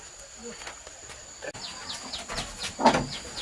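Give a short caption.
Wooden folding table being carried and set down on a wooden plank floor: a series of knocks and thumps of wood on wood.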